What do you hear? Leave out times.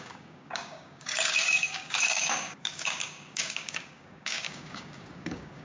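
Bursts of rattling and clinking, like small hard objects being shaken or poured.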